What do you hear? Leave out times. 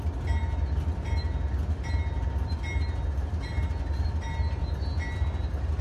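GE ES44DC diesel locomotive pulling a tie distribution train slowly past, giving a steady low rumble of engine and wheels.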